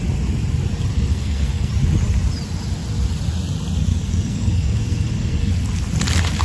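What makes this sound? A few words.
fountain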